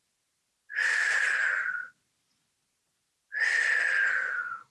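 A woman's two audible, effortful breaths, each a little over a second long, from the exertion of holding a core exercise.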